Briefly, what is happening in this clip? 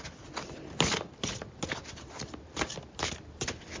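A deck of Lunar Nomad oracle cards being shuffled by hand.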